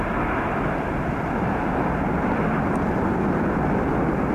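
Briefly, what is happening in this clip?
Brussels Airlines Airbus A330's twin jet engines at take-off thrust as the airliner climbs away.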